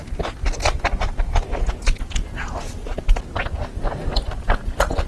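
Close-miked eating sounds: a big bite into a burger and chewing, with many short clicks and crackles, one sharp crackle loudest near the end.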